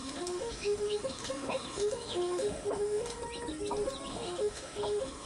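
Chickens clucking faintly, with a string of short, high chick peeps.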